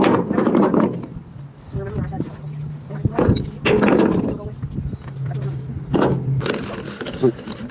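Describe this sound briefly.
Hands working metal pipe fittings and a plastic camlock hose coupling, with light clinks and scrapes, over muffled talk and a steady low hum.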